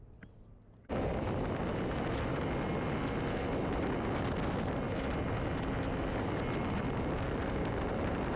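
Flats boat running at speed on its outboard motor, a steady engine drone with heavy wind on the microphone. It starts abruptly about a second in and cuts off just before the end.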